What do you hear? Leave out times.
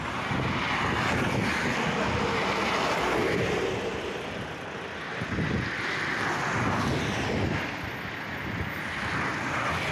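Road traffic passing close by: engine and tyre noise of vehicles on the highway, swelling and fading several times as they go past.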